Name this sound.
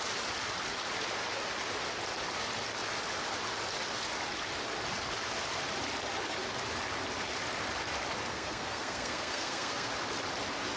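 sea waves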